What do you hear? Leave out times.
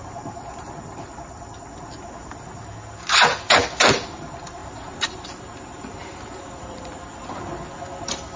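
Steady insect chirring, cricket-like, over a quiet rural background. A few sharp clicks or knocks cut through it.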